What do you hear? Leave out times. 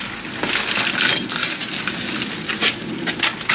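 A bricklayer's hand work at a brick wall.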